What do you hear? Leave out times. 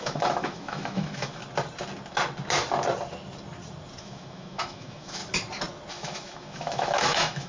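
Scattered plastic clicks, taps and knocks as fingers work at the plastic bottom cover of a Samsung NP550 laptop.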